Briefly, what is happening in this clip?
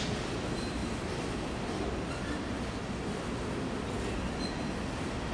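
Empty coal cars of a freight train rolling past, their steel wheels rumbling steadily on the rails, with two brief faint wheel squeals.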